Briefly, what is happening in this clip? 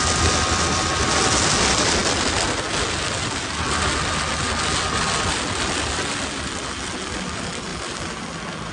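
Yamaha R15 single-cylinder sport motorcycle riding at highway speed, its engine running under wind rush on the rider's microphone.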